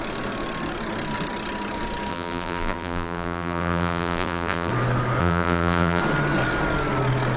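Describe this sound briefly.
Electric motor of a Lyric Graffiti e-bike whining while riding.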